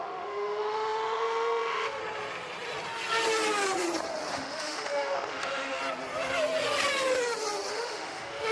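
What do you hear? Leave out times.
Formula One cars' racing engines at high revs as the cars come past one after another.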